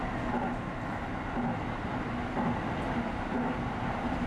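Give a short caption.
Tsukuba Express commuter train heard from inside its rear cab while running on an elevated track: a steady rumble of wheels on rail with a constant hum.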